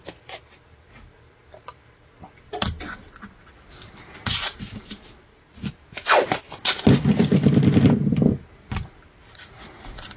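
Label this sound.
masking tape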